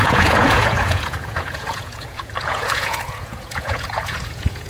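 Macaques splashing in shallow pool water: a loud burst of splashing in the first second as one lunges at another, then lighter splashing and dripping as a monkey wades through the shallows.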